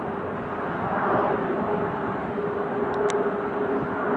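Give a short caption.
Jet engines of a four-engined Airbus A340 passing overhead: a steady rushing roar with a held whine running through it, swelling and fading in slow waves.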